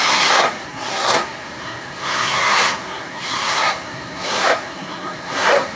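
A person blowing hard at close range onto wet acrylic paint on a canvas, spreading the paint in a Dutch pour. There are six short blows, each about half a second, with brief pauses between.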